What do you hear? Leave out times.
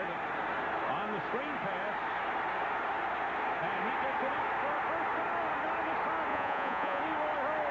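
Large football stadium crowd cheering, a steady, dense mass of many voices that holds through the whole play.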